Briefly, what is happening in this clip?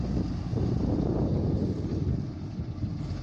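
A JCB Fastrac tractor hauling a loaded silage trailer.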